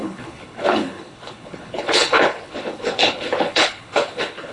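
Crinkling and crackling of the plastic shrink-wrap as it is picked at and peeled off an instant noodle cup by hand: a string of irregular crackles, loudest about two seconds in.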